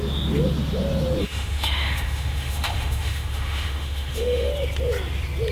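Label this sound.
pigeon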